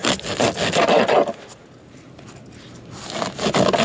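Scraping and rubbing as a skipjack herring bait fish is handled on a cutting board, in two spells of about a second and a half, the second starting about three seconds in.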